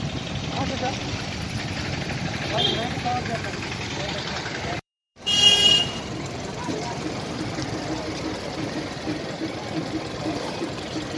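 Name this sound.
street traffic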